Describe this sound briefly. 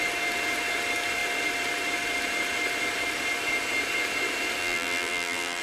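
Electric stand mixer running at a steady speed with an even motor whine, its beater working butter, sugar, eggs and strawberry liqueur into a batter.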